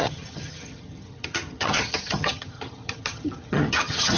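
A cat hissing briefly, then sharp clicks and knocks in two clusters, about one and a half and four seconds in.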